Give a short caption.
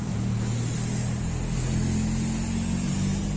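A motor vehicle's engine running with a steady low hum.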